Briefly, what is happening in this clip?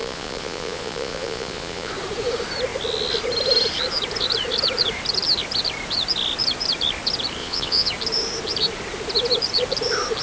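Black grouse cocks bubbling (rookooing) on the lek: a continuous low, burbling chorus.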